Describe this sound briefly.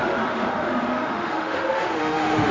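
MotoGP race motorcycles at high revs passing by on the straight, their engine note dropping in pitch as each goes past.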